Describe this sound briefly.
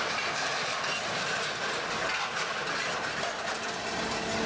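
Heavy stationary scrap-handling crane at work with an orange-peel grapple: a steady mechanical drone with hums that come and go, and scrap metal clanking and scraping as the grapple grabs and drops loads.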